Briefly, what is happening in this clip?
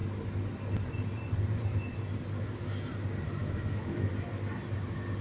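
Steady low hum of an aquarium pump, with a faint hiss over it.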